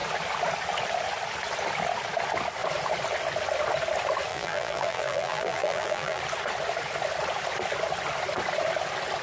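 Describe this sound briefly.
Steady running water, like a small stream, with a few faint knocks.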